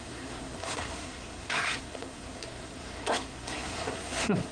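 Soft paper rustles from coloring book pages being turned and handled: a few short, quiet sounds about a second apart.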